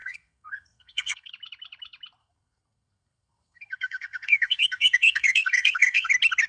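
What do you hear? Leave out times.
Yellow-vented bulbul singing.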